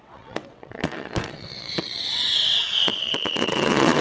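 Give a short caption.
Fireworks going off in quick succession.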